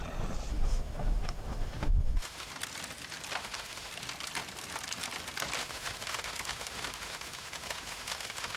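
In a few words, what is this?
wind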